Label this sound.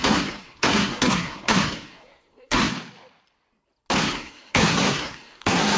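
shotgun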